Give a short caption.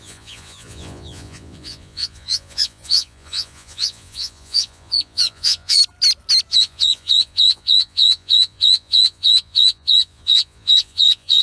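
Ducklings peeping.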